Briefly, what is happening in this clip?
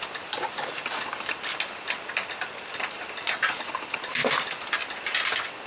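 Scattered faint clicks and taps of small plastic parts being handled: an LED light pack and its wires being fitted to a toy RC car's plastic chassis.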